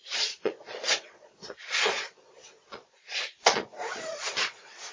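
Irregular rustles, scrapes and knocks of welding gear being handled and set down on a workbench, a few separate bursts with short gaps between them.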